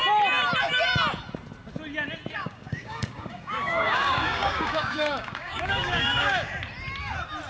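High-pitched shouts and calls from young footballers on the pitch, several voices overlapping through the middle and second half, with a few short knocks among them.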